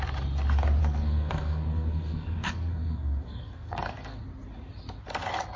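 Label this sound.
door lock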